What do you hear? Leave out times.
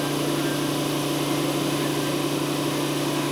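Industrial vacuum press running mid-cycle: a steady, unchanging machine hum with a constant low drone.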